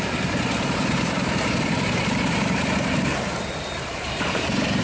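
Motorboat engine running close by, a throbbing low rumble that is strong for about three seconds, eases, then swells again briefly near the end.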